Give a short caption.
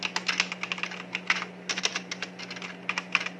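Typing on a Leaven backlit mechanical keyboard.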